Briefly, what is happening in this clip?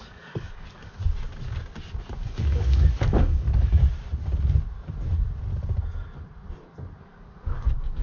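Knocks and thumps of a person climbing about inside the rear of a VW Vanagon and handling the panels by its sliding door, over a low rumble that comes and goes.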